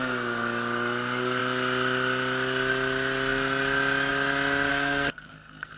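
Fire-attack competition pump's engine revving up quickly and then running flat out at a steady high speed while it draws water from the tank through the suction hose. It cuts off suddenly near the end.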